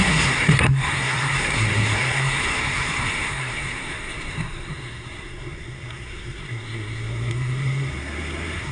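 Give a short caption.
Kawasaki ZX10R inline-four sportbike engine running under way, pulling up in pitch through the revs a few times and easing off between.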